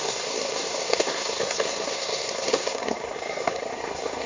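Steady hiss of wind and water, which drops away suddenly about three seconds in, over a faint steady hum, with a few light clicks.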